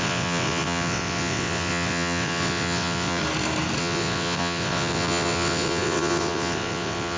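Electric scroll saw running steadily, its fine reciprocating blade cutting a curved line through a wooden board.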